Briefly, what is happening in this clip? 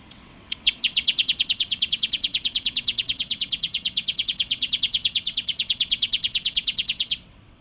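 A small songbird, the one Indonesian bird-keepers call 'klik-klik', calling in long runs of rapid, sharp, high clicking notes.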